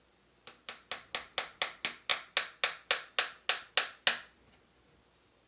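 Claw hammer tapping a small tack nail through fabric into a wooden canvas stretcher bar: about fifteen light, quick taps, roughly four a second, growing louder, stopping a little past halfway through.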